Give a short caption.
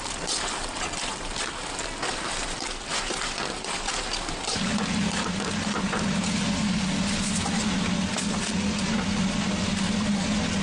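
Stir-frying in a wok: a steady low roar under sizzling, with frequent clinks and scrapes of a metal ladle against the pan.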